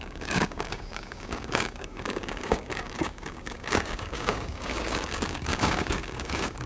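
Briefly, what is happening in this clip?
Clear plastic bag crinkling and rustling as it is handled and pulled open by hand.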